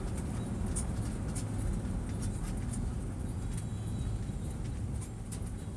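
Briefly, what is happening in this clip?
Car driving along a city street, heard from inside the cabin.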